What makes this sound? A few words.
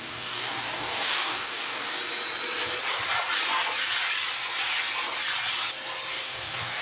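vacuum cleaner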